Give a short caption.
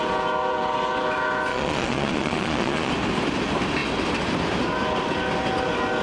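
Freight train of tank cars and covered hoppers rolling past, with steady wheel and rail noise and some clickety-clack.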